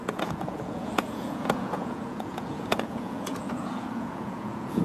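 Several separate sharp clicks and light taps from a cordless ratchet being handled against a snow blower's auger housing, over a steady background rumble.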